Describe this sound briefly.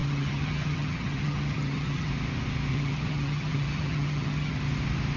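Metal dog tags jingling on a Shiba Inu's collar as it scratches itself with a hind leg.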